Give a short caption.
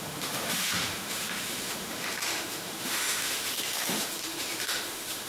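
Scattered clicks, taps and short rustles from handling a plastic squeeze bottle of acrylic paint, about a dozen small sounds.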